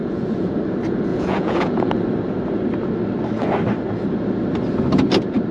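Pickup truck driving, heard from inside the cab: steady road and engine noise with scattered light rattles and knocks.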